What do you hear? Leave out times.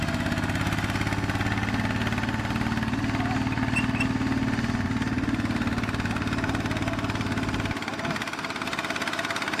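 Single-cylinder diesel engine of a two-wheel walking tractor running while it pulls a loaded trailer.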